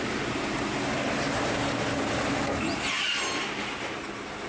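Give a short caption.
Mercedes 560 SEL's 5.6-litre V8 idling steadily after a long standstill, heard in its open engine bay.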